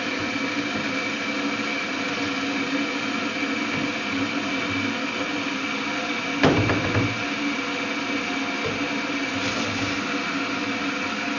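Steady electric hum of a running kitchen appliance, a low drone with a constant high whine over it. A single knock about six and a half seconds in.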